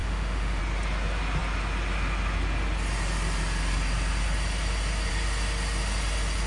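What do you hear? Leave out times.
A car engine idling, heard as a steady low rumble inside the cabin.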